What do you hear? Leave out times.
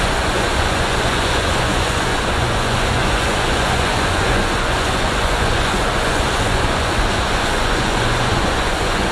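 Partly frozen waterfall: water pouring over icy rocks with a steady, even rush.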